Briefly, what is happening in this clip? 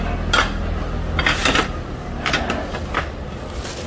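Metal egg-bread moulds clattering as they are set down and shuffled into rows on aluminium sheet trays: a quick, irregular run of knocks and clinks.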